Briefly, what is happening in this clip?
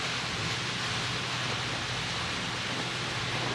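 High-speed catamaran ferry (Marinteknik CPV 36m) running past at speed: a steady rushing hiss of wake and wind over a constant low engine drone.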